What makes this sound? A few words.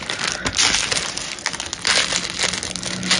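plastic bags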